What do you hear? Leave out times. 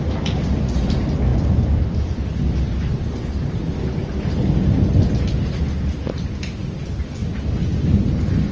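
Rain falling steadily, with drops ticking on nearby surfaces, under a long roll of thunder.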